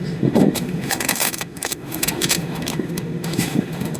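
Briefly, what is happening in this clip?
Irregular sharp clicks and light metallic clinks from small tools and parts being handled during a hands-on repair, over a steady low hum.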